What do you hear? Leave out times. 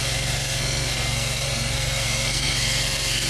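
Partner hydraulic power unit's engine running steadily.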